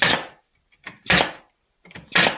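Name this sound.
brad nailer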